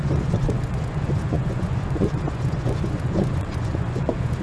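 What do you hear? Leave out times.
Whiteboard being wiped and drawn on with a dry-erase marker: faint, short, irregular strokes and taps over a steady low room hum.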